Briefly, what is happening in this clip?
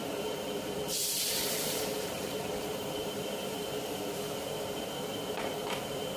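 Steady roar of a gas wok burner, with water poured from a bowl into a steel wok.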